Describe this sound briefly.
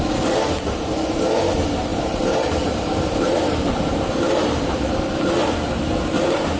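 Motorcycle engines running and revving.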